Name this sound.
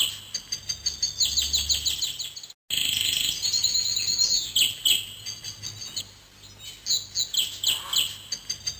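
birdsong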